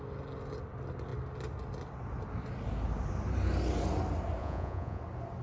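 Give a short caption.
Highway traffic passing close by at speed.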